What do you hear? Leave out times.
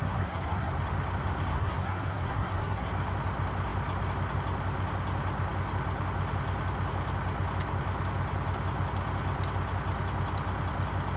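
An engine idling steadily.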